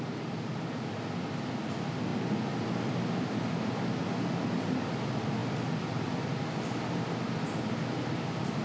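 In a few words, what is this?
air conditioning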